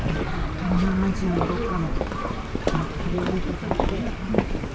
hase-dera, path, kamakura, japan - full moon rises above kamakura sea